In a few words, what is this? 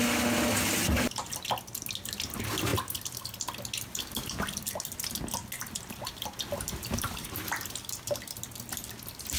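washing machine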